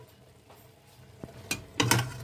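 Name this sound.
spatula stirring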